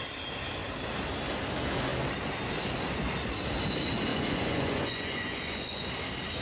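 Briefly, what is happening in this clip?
Autorack freight cars rolling past at close range: a steady rolling clatter from the wheels and trucks, with high-pitched wheel squeal made of several thin tones that come and go as different cars pass.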